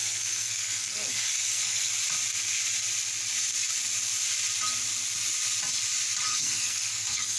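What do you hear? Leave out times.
Vegetable chowmein noodles with soy sauce sizzling as they are stir-fried in a hot wok, a metal spatula scraping and clicking against the pan.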